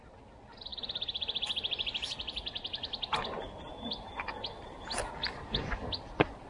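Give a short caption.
A spinning rod cast.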